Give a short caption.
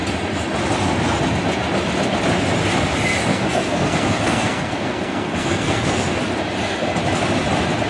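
Covered hopper cars of a freight grain train rolling past close by.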